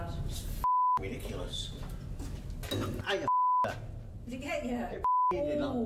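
A man talking, with three short, steady censor beeps blanking out his words about a half, three, and five seconds in.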